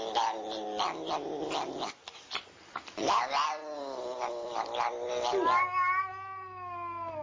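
Domestic cat yowling: a run of long, wavering yowls broken by a short pause about halfway, ending in a long yowl that slides down in pitch.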